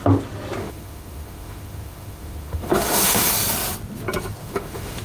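Things being handled on a kitchen worktop: one sharp knock, then about three seconds in a second-long scrape or rustle, followed by a few light clicks.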